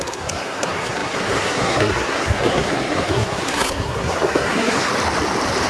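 Sea surf washing against shore rocks, a steady rushing that swells through the middle, with wind buffeting the microphone. A single sharp knock about three and a half seconds in.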